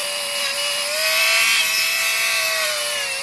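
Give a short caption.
Handheld rotary tool with a small bit running against a steel monkey wrench to remove rust. The motor's high whine wavers up and down in pitch throughout, with a rough scraping on top.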